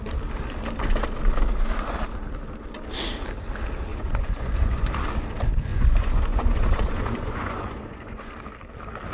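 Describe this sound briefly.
Mountain bike riding along a dirt trail: knobbly tyres rolling over the ground, with a few sharp knocks from bumps, and wind rumbling on the microphone that swells and fades with speed.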